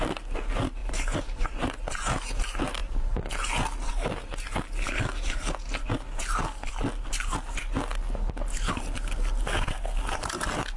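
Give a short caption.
Close-miked crunching of packed freezer frost being bitten and chewed: a dense, continuous crackle of many small crunches.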